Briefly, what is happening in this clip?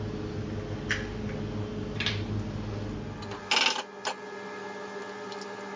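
Eggs tapped on the rim of a stainless steel mixing bowl and cracked open: a series of sharp taps and clinks, mostly single.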